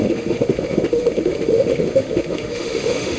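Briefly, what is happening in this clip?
Underwater sound picked up by a camera in a dive housing: a steady, muffled rush of water.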